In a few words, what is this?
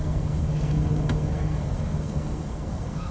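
shouting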